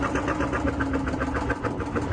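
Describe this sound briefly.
An engine running steadily at idle.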